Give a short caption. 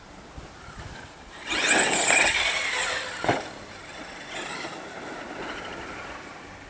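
Losi LST XXL large-scale RC monster truck driven in bursts over dirt, its drivetrain and tyres surging with the throttle several times.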